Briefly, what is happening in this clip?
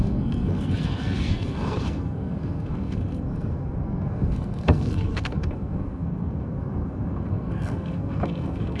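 Wind buffeting the microphone and water moving around a kayak on open sea, with a few sharp knocks or clicks.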